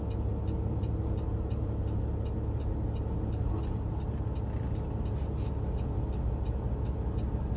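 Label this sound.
truck engine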